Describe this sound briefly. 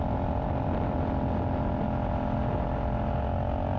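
Tillotson 225 cc single-cylinder engine of a TrailMaster Hurricane MB200X minibike, running hard at steady high revs while riding along. Its pitch sags slightly a few times and picks back up.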